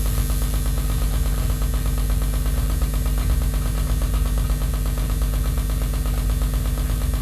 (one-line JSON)
{"title": "cologne, deutz mülheimer str, gebäude 9, visual sound festival, michael vorfeld", "date": "2008-11-23 19:05:00", "description": "soundmap nrw: social ambiences/ listen to the people - in & outdoor nearfield recordings", "latitude": "50.95", "longitude": "6.99", "altitude": "49", "timezone": "Europe/Berlin"}